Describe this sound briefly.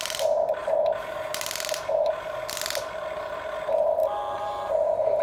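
Huina remote-control toy excavator's electric gear motors running as the boom, arm and bucket move, a steady whine that swells and dips.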